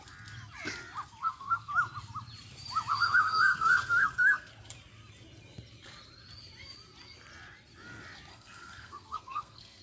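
Partridges (teetar) calling: a loud run of quick, chattering notes that climbs in pitch, starting about half a second in and lasting a few seconds, with a brief run again near the end. Thin, high chirps from small birds sound above it.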